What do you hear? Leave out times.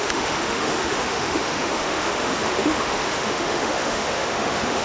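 Fast-flowing river rushing and gurgling over rocks in a steady, even wash of water noise.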